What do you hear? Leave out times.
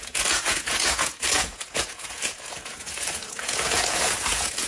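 Plastic wrapper of a Lego Ninjago surprise bag being opened and handled, crinkling in quick, irregular bursts.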